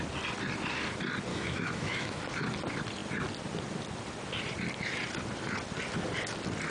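A cat chewing and tearing cat grass close up: soft, irregular crunches and snips, about two or three a second, with a short pause near the middle.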